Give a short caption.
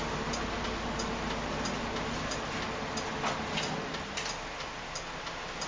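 Bus engine running, heard from inside the passenger cabin.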